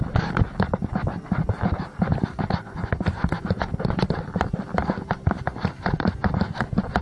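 Footsteps and rustling of a hiker walking a trail: a rapid, irregular run of crunches and knocks.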